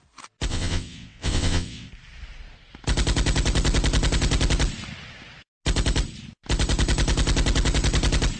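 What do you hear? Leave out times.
Automatic machine-gun fire: several bursts of rapid shots.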